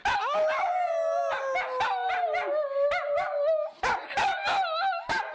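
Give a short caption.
Small dogs howling and yapping loudly almost without a break: long wavering howls that slide up and down in pitch, broken by rapid sharp yips and barks.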